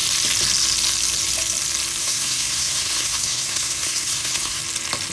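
Chunks of meat sizzling as they brown in a hot enameled cast-iron Le Creuset pot, with a steady hiss, stirred with a wooden spatula at first. A single click about five seconds in.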